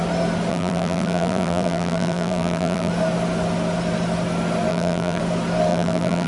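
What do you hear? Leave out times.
Small electric motor of a USB Yura Yura Pikachu bobble-head running steadily as it swings the toy's head from side to side.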